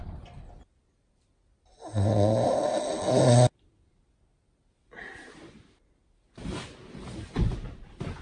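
A man snoring: one loud, drawn-out snore of nearly two seconds that cuts off suddenly, then a shorter, fainter one. Near the end, irregular shuffling and rustling of someone moving about.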